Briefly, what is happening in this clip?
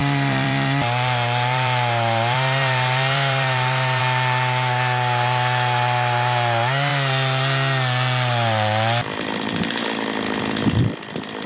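Gasoline chainsaw running at high throttle while bucking firewood, its engine note dipping and recovering again and again as the chain loads up in the cut.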